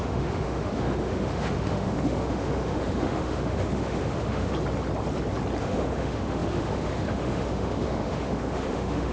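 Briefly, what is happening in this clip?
Water boiling: a steady bubbling with scattered small pops.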